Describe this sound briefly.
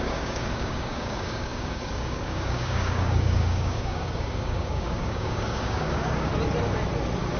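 Electric hydraulic power pack running steadily, its pump driving a hydraulic cylinder's rod in and out, over a background of traffic and voices.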